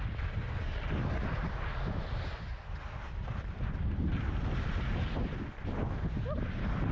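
Wind rushing over the microphone while skis scrape and hiss across firm snow through a run of turns, the hiss swelling and fading every second or two.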